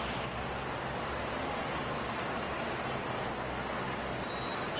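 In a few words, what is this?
bus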